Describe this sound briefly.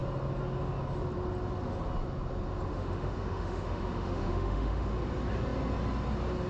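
Steady drone of running ship machinery: a heavy low rumble with a few held humming tones.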